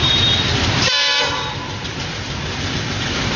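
Diesel locomotive-hauled passenger train running toward the listener, a steady noise of engine and wheels on the rails. A short, high pitched horn-like blast sounds about half a second in.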